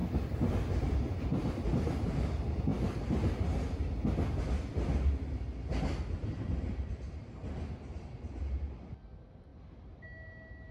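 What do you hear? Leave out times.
JR Freight EF210 electric locomotive hauling container flatcars through a station.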